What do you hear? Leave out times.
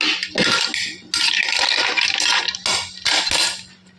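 Clams in their shells being stirred in a clay pot with a wooden spatula: shells clinking and scraping against each other and the pot in quick repeated strokes.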